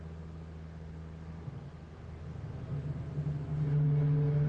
Rue de Laeken, Brussel, Belgium - Deconstruction site and bells
Chantier, cloches à midi.
Tech Note : Sony PCM-D100 wide position from a window at the 2nd floor.
Région de Bruxelles-Capitale - Brussels Hoofdstedelijk Gewest, België / Belgique / Belgien